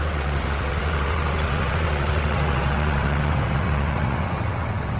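Tractor engine and a Kuhn FC 313 disc mower cutting grass: a steady low drone with a hiss from the spinning cutter discs and grass.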